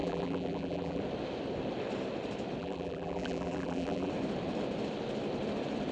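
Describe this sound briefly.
Dirt bike engine running as the bike rides along rough singletrack, heard through a helmet-mounted camera with steady wind and rattle noise. A few short sharp knocks stand out, the bike hitting bumps or brush.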